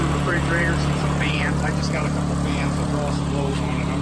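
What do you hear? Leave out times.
Honda EU2000i inverter generator's small single-cylinder four-stroke engine running at a steady, even pitch.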